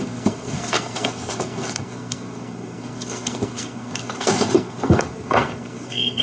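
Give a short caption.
Kittens scuffling and pouncing on a wooden floor, with irregular light taps and knocks as they bump the cardboard box and cat scratcher.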